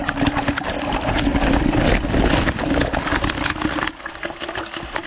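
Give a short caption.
Foam machine spraying.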